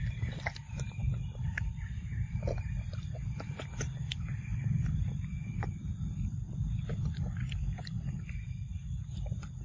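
Macaque chewing papaya close to the microphone: many short wet clicks and smacks, irregular, over a steady low rumble.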